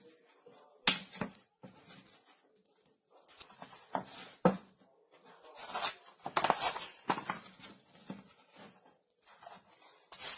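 Thin plywood panels being handled on a wooden workbench: irregular scuffing and sliding, with a few sharp taps as a board is set down.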